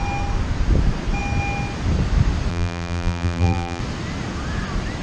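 Metal detector sounding three short, same-pitched target beeps as its coil passes over buried metal, the second beep the longest, over steady wind buffeting the microphone.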